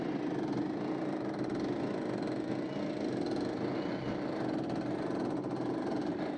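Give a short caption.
Electric demolition hammer with a chisel bit breaking into a brick-and-plaster wall, running continuously at full power.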